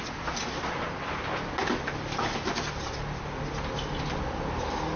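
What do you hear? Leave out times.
Hand tools being handled and set into a plastic bucket: a few knocks and clatters.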